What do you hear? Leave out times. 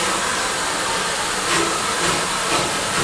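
Bulleid Battle of Britain class Pacific steam locomotive, a three-cylinder engine, pulling away slowly under a steady hiss of steam.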